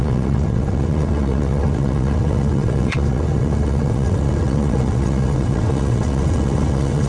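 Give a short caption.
ALTO NG light aircraft's Rotax 912 four-cylinder engine running steadily on the ground after warm-up, a low even drone heard from inside the cockpit.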